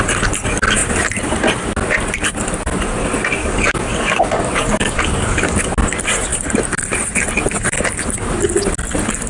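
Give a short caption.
Fingers mixing cooked rice with fish curry gravy on a plate: a steady run of sticky clicks and squelches.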